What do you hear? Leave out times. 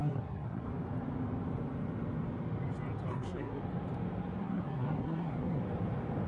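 Steady road and wind noise inside a car cabin at freeway speed: a low rumble from the tyres on the road.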